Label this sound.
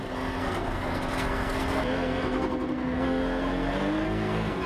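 race car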